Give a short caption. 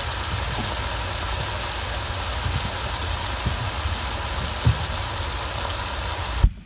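Vegetables sizzling steadily in a hot skillet, with soy sauce just added.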